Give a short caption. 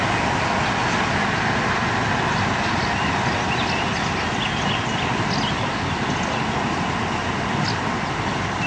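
TU2 narrow-gauge diesel locomotive running as it shunts a train of wagons and coaches, the sound slowly fading as the train draws away.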